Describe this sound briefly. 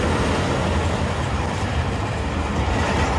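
NGTW6 "Leoliner" articulated tram running through the turning loop and pulling away, with a steady low rumble of its running gear on the rails.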